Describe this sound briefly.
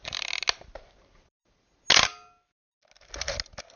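Sharp clicks and knocks in irregular clusters: a quick run of small clicks, a single loud strike with a brief ringing tone, more scattered clicks.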